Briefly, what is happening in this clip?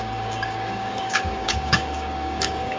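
Irregular small clicks and ticks of a hand screwdriver and small model-car parts being handled while small screws are driven into the model's exhaust and frame assembly, over a faint steady tone.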